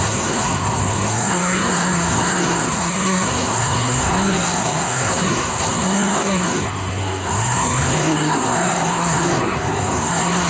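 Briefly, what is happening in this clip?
Stihl gas string trimmer engine running steadily at low speed.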